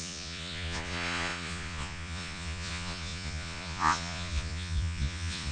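Steady low rumble of wind on the microphone in an open field, with faint scattered ticks and one short, chirp-like animal call about three and a half seconds in.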